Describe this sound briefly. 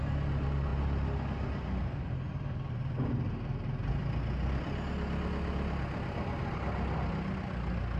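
Matbro telehandler's diesel engine running steadily, its note shifting now and then as the machine moves.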